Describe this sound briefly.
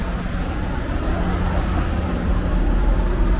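Busy street ambience: a steady rumble of road traffic.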